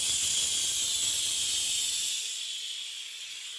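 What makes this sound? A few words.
steam cleaner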